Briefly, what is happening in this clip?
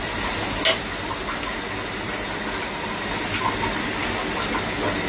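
Cashews, almonds and pistachios sizzling gently in hot ghee in a frying pan, a steady hiss.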